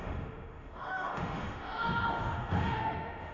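Basketball bouncing on a hardwood gym floor: a few thuds, echoing in the large hall.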